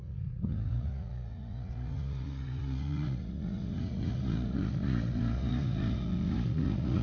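Regulmoto dirt bike engine running under way. Its pitch climbs about a second in, then swings up and down quickly again and again as the revs rise and fall.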